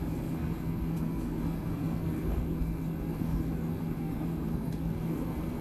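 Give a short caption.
Boeing 737-800's CFM56 engines running at taxi power, heard inside the cabin as a steady rumble with a low hum.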